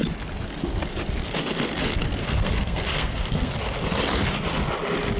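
Crinkly rustling of a clear plastic bag of fishing bait pellets as a hand digs into it, in uneven clusters, with wind buffeting the microphone.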